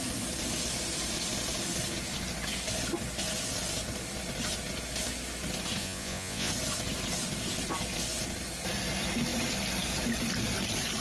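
Kitchen faucet running steadily into a stainless steel sink, the stream splashing through a paintbrush's bristles as latex stain is rinsed out of it.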